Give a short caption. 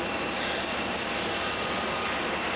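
Boeing 787-9 jet airliner taking off, its twin jet engines at takeoff thrust: a loud, steady rush of jet noise with a high, steady whine over it.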